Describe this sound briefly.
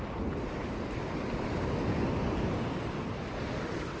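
Ocean surf.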